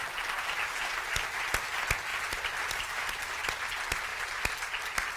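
Audience applauding: dense, steady clapping that begins to thin out near the end.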